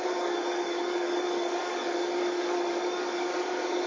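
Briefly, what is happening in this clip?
High-powered countertop blender running at full speed, a loud, steady whir with a constant motor hum, blending soaked split mung beans and water into a thick pancake batter.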